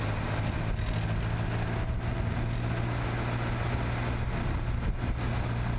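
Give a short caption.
Car engine pulling at a fairly steady pitch with heavy wind and road noise, heard through a camera mounted on the front grille during an autocross run.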